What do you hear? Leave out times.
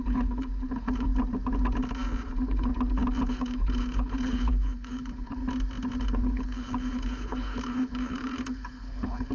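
Sprint car V8 engine running at a steady speed, heard on board.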